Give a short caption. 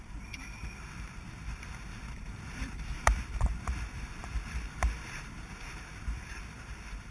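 A horse cantering along a soft forest track, heard from the rider's helmet: a steady rumble of hoofbeats and rushing air.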